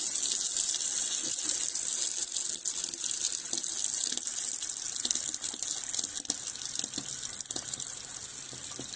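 Water running steadily from a kitchen mixer tap into a stainless steel sink.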